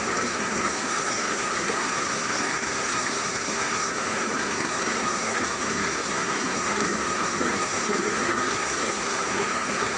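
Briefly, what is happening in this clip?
Plastic recycling machinery, a grinder and a spiked chain conveyor washing shredded plastic sacking, running steadily: a continuous rapid clatter with a steady whine.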